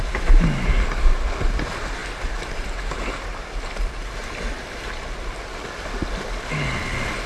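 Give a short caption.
Kayak running down a shallow riffle: steady rushing creek water with paddle splashes.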